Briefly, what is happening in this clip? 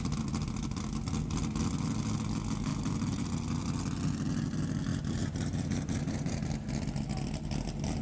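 Oval-track stock car's race engine running loud through side-exit exhaust pipes.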